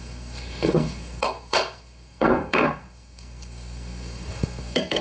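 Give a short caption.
Wooden parts and tools knocking on a workbench as glued, doweled sections of a chair rocker are fitted and clamped. Scattered single knocks come first.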